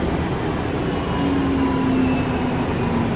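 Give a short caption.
Busan Transportation Corporation 1000-series subway car running in a tunnel with its Toshiba PMSM traction drive whining, several tones sliding steadily down in pitch as the train brakes for a station, over a constant rumble of wheels on rail.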